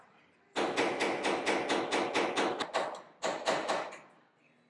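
Ball-peen hammer tapping a punch held on a rivet in an aircraft's aluminium skin, in a rapid run of metallic taps at about six a second. After a brief break about three seconds in, a shorter run follows.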